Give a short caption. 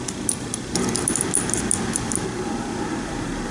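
Wooden chopsticks clicking against a small porcelain cup while beating a raw egg: a few scattered light clicks.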